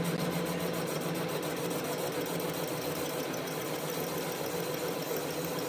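Workshop machinery running steadily with a constant mechanical hum.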